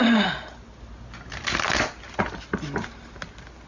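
Tarot cards being shuffled by hand: one loud shuffle about two seconds in, followed by a few softer strokes of the cards.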